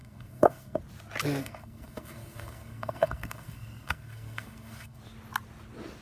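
Sharp knocks and clinks of a shallow metal bowl being handled, set down and pawed at by a puppy, about five separate hits, with light rustling of dry grass between them. A short voice sound comes about a second in.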